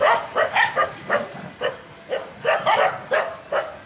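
Street dog barking in a quick series of about a dozen short barks, roughly three a second.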